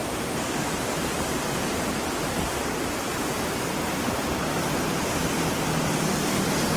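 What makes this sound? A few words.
ocean waves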